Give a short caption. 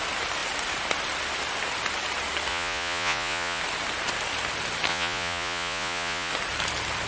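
Steady rain falling, with scattered sharper drop hits standing out now and then.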